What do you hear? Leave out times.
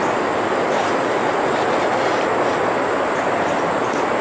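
Steady outdoor ambience: an even, high-pitched insect drone over a steady background hiss.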